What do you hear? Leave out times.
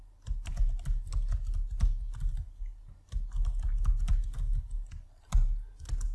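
Computer keyboard typing: quick, irregular runs of keystrokes with brief pauses between them.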